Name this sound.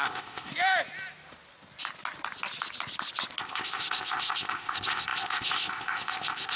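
taps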